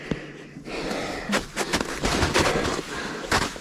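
Footsteps in snow with a winded hiker's heavy breathing, several sharp steps over a few seconds.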